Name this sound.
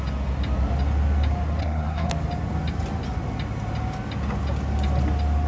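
vehicle engine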